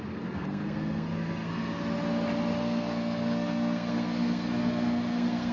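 Small kei truck engine idling steadily just after being started, its note stepping up and settling about half a second in.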